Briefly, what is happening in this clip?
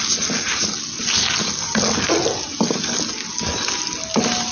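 Wooden spoon stirring and scraping thick besan halwa in a non-stick kadai, over a soft sizzle of the ghee the halwa has begun to release, a sign it is nearly cooked. A few sharp knocks of the spoon against the pan.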